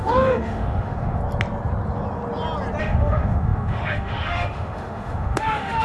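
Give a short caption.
Voices calling out on a baseball field over a steady low rumble.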